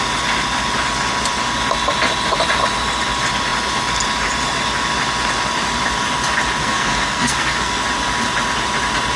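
Steady hum with a high whine from the 3D printer's running fans, with a handful of light clicks about one and a half to two and a half seconds in from the printed plastic boat being handled.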